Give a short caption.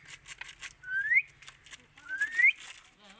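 Indian ringneck parakeet whistling.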